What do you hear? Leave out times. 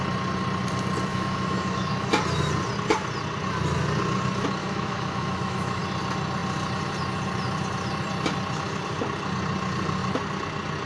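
John Deere 6115M tractor engine running steadily while it powers the timber trailer's hydraulic crane loading logs. A steady whine sits over the engine, with a handful of short knocks and clunks as the crane and logs are handled.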